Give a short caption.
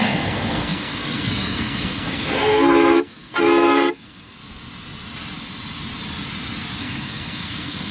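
Live-steam miniature steam locomotive hissing steadily with steam up.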